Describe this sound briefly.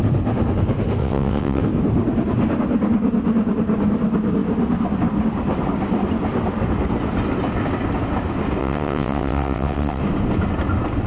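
Steam locomotive hauling coaches past, its exhaust and wheels running with a steady rumble.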